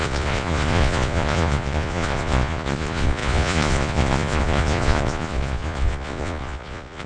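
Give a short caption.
Very high wind gusting, with a heavy rumble on the microphone and a dense crackling rush.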